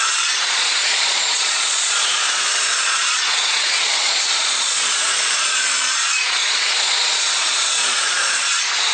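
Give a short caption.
Handheld electric circular saw cutting a row of closely spaced kerfs across a thick timber for a wooden rudder.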